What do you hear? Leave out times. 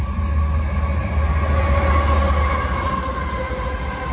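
CSX intermodal freight train passing close by.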